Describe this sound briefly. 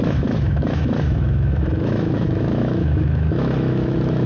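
Yamaha Raptor 700R sport quad's single-cylinder four-stroke engine running under way, its pitch rising and falling with the throttle, with frequent rattles and knocks as the machine rides over ruts.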